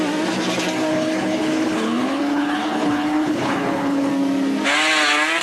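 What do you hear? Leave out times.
Several rear-wheel-drive dirt rod stock cars racing on a muddy dirt oval. Their engines overlap, each rising and falling in pitch as the drivers rev through the turns, and the sound is loud throughout.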